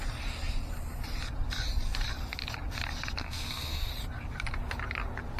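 Duplicolor vinyl and fabric aerosol spray can hissing in a couple of short bursts, among scattered clicks and handling noise over a low steady rumble.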